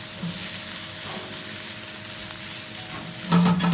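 Chicken and vegetables sizzling in a hot wok on a gas burner while a rubber spatula stirs and tosses them, with a steady hiss. About three and a half seconds in there is a louder run of scraping and knocking.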